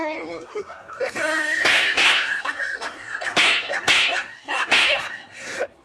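About five loud, sharp slapping whacks land in quick succession as a man is beaten. Before them, and between them, comes a man's wavering, wailing cry.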